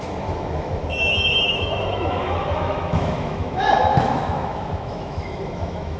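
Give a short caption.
Volleyball rally: several sharp slaps of hands and arms on the ball, with players shouting to each other.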